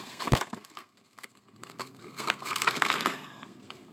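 Clear plastic blister packaging of a toy action figure being handled. There is a sharp click about half a second in, then crinkling and clicking of the stiff plastic a couple of seconds later.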